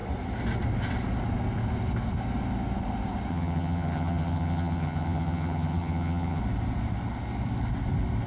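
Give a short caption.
Kubota U30-5 mini excavator's diesel engine running under hydraulic load as the boom, arm and bucket are worked, its pitch swelling now and then as the controls are moved. A few short, sharp clicks are heard over it.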